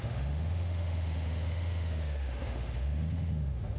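A car engine with a loud exhaust rumbling steadily, blipped up and back down about three seconds in, with another rev starting at the end.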